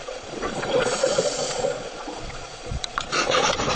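Scuba diver breathing underwater through a regulator: a steady breathing hiss, with a rush of exhaled bubbles about a second in and a cluster of crackling bubble clicks near the end.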